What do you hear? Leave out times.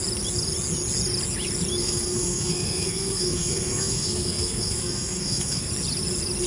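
Wetland insects chirring steadily in high overlapping bands, one of them pulsing on and off at a slow, even rhythm, over a low steady hum.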